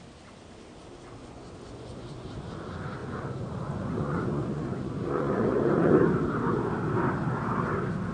都蘭村, Donghe Township - Small village
Small village, the sound of aircraft, The weather is very hot
Zoom H2n MS +XY
Taitung County, Taiwan, 6 September